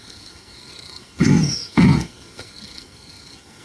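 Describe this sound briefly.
Lions growling.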